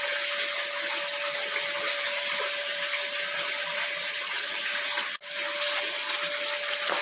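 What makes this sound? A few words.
background noise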